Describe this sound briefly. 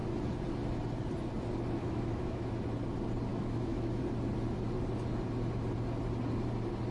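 Steady road and engine noise of a car at highway speed, heard inside the cabin while driving through a tunnel, with a steady low hum.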